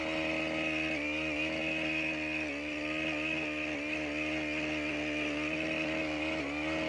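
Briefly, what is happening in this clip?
Petrol earth auger's engine revving up and down unevenly.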